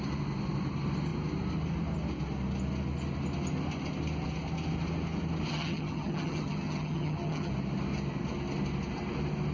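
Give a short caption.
Mercedes-Benz OM457LA six-cylinder diesel of an O500 UA articulated bus running under way through its ZF Ecomat automatic gearbox, heard from inside the passenger cabin over road and body noise.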